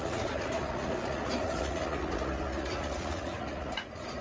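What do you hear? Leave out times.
Horizontal band sawmill running with no log in the cut: a steady mechanical hum and rattle.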